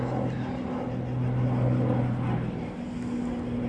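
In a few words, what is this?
engine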